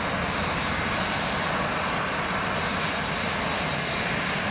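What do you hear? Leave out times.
Boeing 727 freighter's three Pratt & Whitney JT8D turbofans at takeoff power on the takeoff roll.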